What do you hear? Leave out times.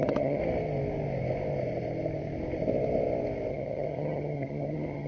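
Enduro dirt bike engine revving up and down over and over as the bike is ridden over rough ground, with scattered knocks and clatter from the bike hitting bumps.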